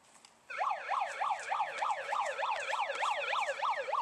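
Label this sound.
police siren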